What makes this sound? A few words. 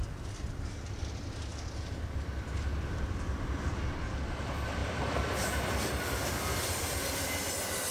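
passenger train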